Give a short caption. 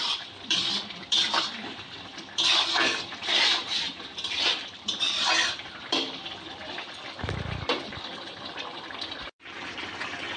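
Thick bottle gourd and shrimp curry bubbling in a metal kadai over a gas flame.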